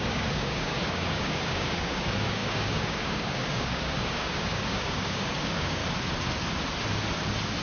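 Muddy floodwater cascading down a stone wall and steps in a steady, heavy rush.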